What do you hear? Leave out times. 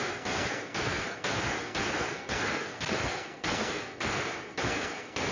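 Hammer blows on a 1.5 mm zinc-coated steel sheet, each with a short metallic ring.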